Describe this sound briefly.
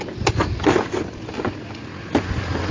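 Sharp clicks and snaps of pliers gripping and tugging the old zipper tape free from a hard-shell suitcase's rim.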